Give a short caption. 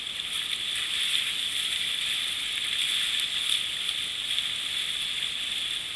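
Whitewater rapids rushing around a kayak as it runs through them, a steady loud hiss of moving water.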